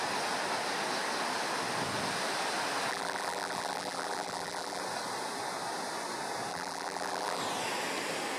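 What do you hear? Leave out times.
Steady rushing of a swollen, muddy river in flood, churning around concrete bridge piers, with wind buffeting the microphone.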